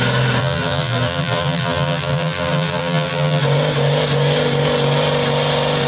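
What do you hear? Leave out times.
Heavily loaded farm pulling tractor's diesel engine running hard while it drags a weight-transfer sled, pouring black smoke.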